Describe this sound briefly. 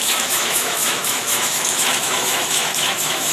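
Candlenut-cracking machine running: a steady, dense rattle of nuts and shells clattering, with cracked candlenuts pouring from its chute into a plastic basket.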